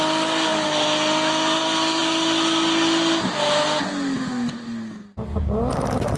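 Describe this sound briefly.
BMW E30 doing a burnout: the engine held at high revs while the rear tyres squeal.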